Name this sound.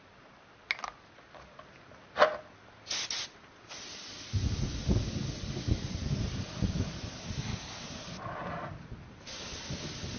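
airbrush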